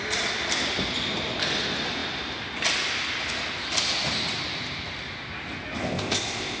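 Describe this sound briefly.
Ball hockey play: irregular sharp cracks and thumps of sticks hitting the ball and the ball or players striking the boards, each hit ringing on briefly.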